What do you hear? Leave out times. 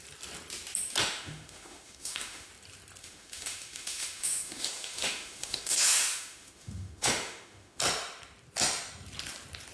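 Hands squeezing, pressing and stretching glossy slime mixed with foam beads.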